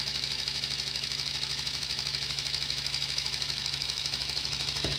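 LEGO-built solenoid engine running at speed: the plunger in the copper coil strikes back and forth, spinning the twin flywheels, giving a rapid, even clatter over a steady hum. A click near the end.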